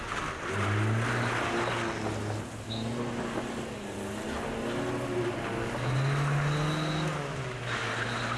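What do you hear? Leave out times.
A Fiat 125p's four-cylinder engine revving hard, its pitch rising and falling, as the car drifts sideways on a loose dirt road, with the tyres skidding and scrabbling through the gravel. It comes in several separate passes, the loudness jumping suddenly between them.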